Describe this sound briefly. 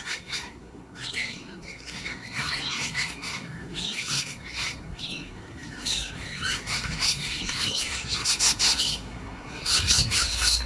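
A flock of rainbow lorikeets calling over one another.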